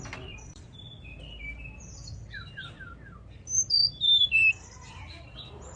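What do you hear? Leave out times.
Female tledekan (Cyornis blue flycatcher) calling.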